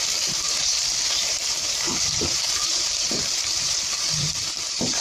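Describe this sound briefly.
Finely chopped onions and ginger-garlic paste sizzling in oil in a steel pan, a steady high hiss, while being stirred, with short scrapes and knocks against the metal now and then.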